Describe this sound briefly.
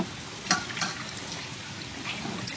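Raw gizzards being washed by hand in a stainless steel bowl of water: irregular splashing, sloshing and dripping.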